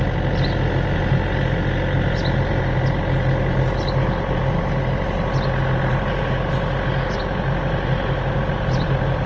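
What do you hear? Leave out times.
A steady engine hum, like a motor idling, running unchanged throughout.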